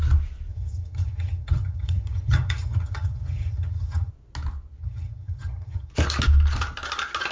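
A pointed tool prying at the plastic retaining tabs of a cordless vacuum's battery housing: scattered sharp plastic clicks and a few dull knocks, with a longer, louder scrape about five and a half seconds in.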